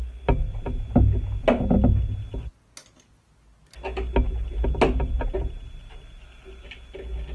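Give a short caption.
Plastic LEGO bricks being handled and pressed together on a tabletop: irregular clicks, snaps and knocks over a low rumble of handling.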